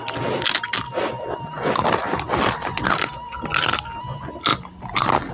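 Close-up eating sounds: a string of sharp, crunchy bites and chewing at irregular intervals as a person eats crisp food by hand.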